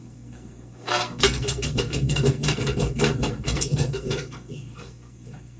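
Palm-Air hugger ceiling fan running on high with a faint steady hum, and from about a second in a quick, irregular rattle of clicks lasting about three seconds, which the owner takes for the light kit's globe rattling.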